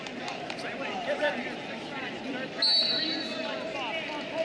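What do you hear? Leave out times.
Wrestling arena ambience.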